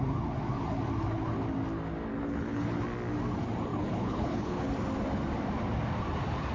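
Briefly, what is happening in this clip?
Emergency vehicle sirens wailing in city traffic.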